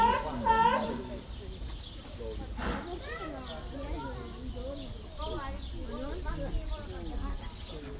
Berliner Zoo - disturbed seal
the seal was trying to convince the other seals to play with it and was very disappointed that they wouldn